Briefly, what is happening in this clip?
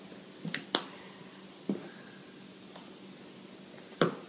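Irregular sharp clicks and taps of a hollow plastic Easter egg being bitten, carried and batted by a puppy, over a faint steady hum.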